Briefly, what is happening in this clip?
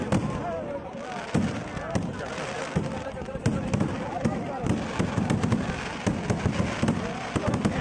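Aerial fireworks going off in quick succession, many sharp bangs and crackles, with the voices of a crowd underneath.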